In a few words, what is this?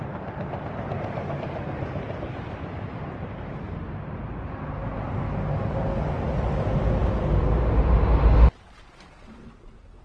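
road traffic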